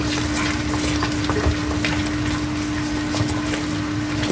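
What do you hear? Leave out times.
Thick spinach gravy simmering and sputtering in a pan, with scattered pops over a steady hum.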